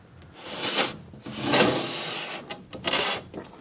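Three bursts of rustling and scraping from a hand and a hedgehog moving in wood-shaving bedding, the longest lasting about a second in the middle.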